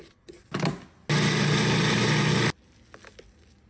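Electric food processor motor running in one pulse of about a second and a half, its blade chopping molokhia leaves in the plastic bowl; it starts and stops sharply. Before it, light taps and scrapes of a spatula against the side of the bowl.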